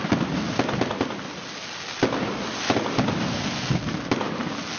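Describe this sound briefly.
Fireworks display: aerial shells bursting overhead with irregular, repeated sharp bangs and crackling, often several close together.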